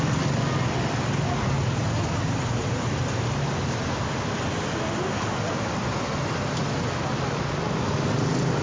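Steady street traffic noise, a continuous wash of passing vehicles with a low engine hum.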